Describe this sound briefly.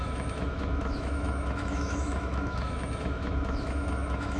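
Diesel air heater running on its lowest setting.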